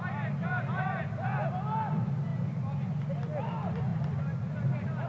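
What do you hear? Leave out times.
Field-level sound of a soccer match in play: players' distant shouts and calls over a steady low background rumble.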